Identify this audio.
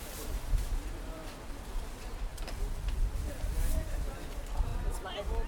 Soundscapes > Urban
LNDN SOUNDS 035
bustling, london, market, neighbourhood